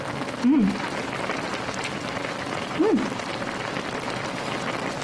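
Broth bubbling at a boil in an electric hot pot, a steady crackling patter. Twice, about half a second in and again about three seconds in, the person eating gives a short hummed "mm" that rises and falls in pitch.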